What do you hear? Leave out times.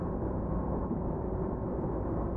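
Tobu 10030 series field-chopper-controlled electric train heard from inside motor car MoHa 14437, running at a steady speed. A steady traction-motor hum with several held tones sits over the dense rumble of the wheels on the rails.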